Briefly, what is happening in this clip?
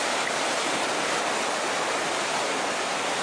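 Steady rush of churning whitewater rapids, a continuous dense noise of fast river water breaking over rocks.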